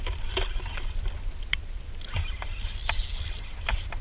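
Wind rumbling on the microphone, with scattered clicks and knocks from a fishing rod and reel being handled in a plastic kayak while the angler sets the hook.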